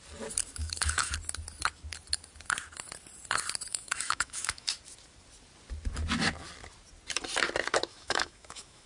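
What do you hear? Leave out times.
Close-miked ASMR mouth sounds: small wet lip clicks and smacks of lips pressed together over fresh lipstick.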